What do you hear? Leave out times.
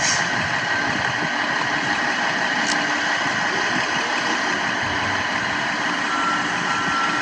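City buses running and idling amid street traffic: a steady engine drone with a few light clicks.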